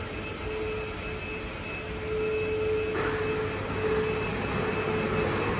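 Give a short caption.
Steady machine hum, like a fan or blower running.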